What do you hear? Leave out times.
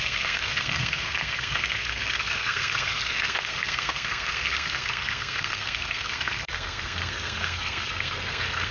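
Fish steaks frying in oil in a frying pan.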